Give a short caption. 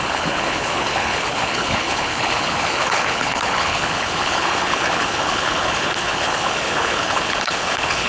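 Rain-swollen woodland creek running steadily.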